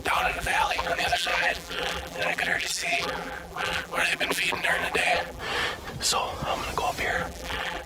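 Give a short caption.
A man whispering close to the microphone, his breathy words and sharp hissed 's' sounds the only sound.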